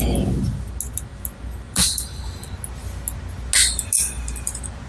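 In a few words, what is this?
hand tool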